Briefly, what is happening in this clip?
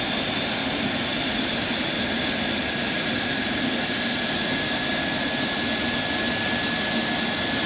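Eurocopter EC135 air ambulance helicopter running on the ground after a cold start, its twin turboshaft engines and turning rotor making a steady whine and rush of noise.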